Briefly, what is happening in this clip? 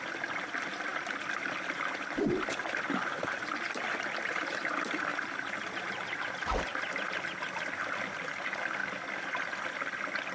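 A small rocky stream running steadily.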